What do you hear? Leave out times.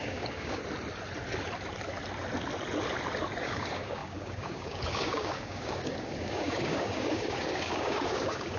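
Small sea waves lapping and washing over shoreline rocks.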